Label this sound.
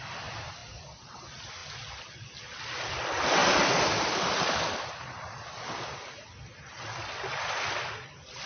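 ocean waves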